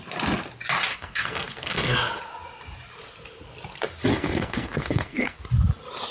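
A string of irregular knocks and clicks, with a single deep thud about five and a half seconds in and a rush of rustling noise near the end.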